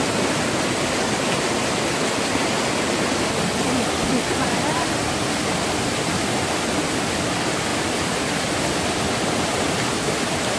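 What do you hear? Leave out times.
Stream water rushing steadily.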